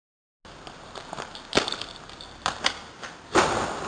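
A short silence, then the camera's own microphone comes in with a steady hiss of outdoor background noise and several sharp knocks, the loudest about three and a half seconds in.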